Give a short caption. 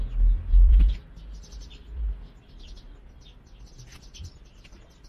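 Small birds chirping in quick, repeated short calls throughout.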